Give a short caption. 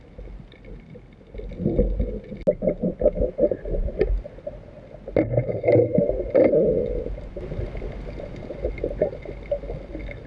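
Muffled water gurgling and sloshing heard underwater, surging unevenly, with scattered knocks and clicks.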